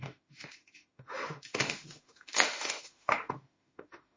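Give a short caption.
Trading card packs and boxes being torn open and handled: irregular crinkling and rustling of wrappers with small clicks, in several clusters separated by short pauses.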